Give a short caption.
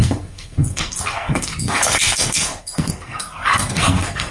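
Two dogs scuffling, their noises coming in short, irregular bursts with brief lulls between.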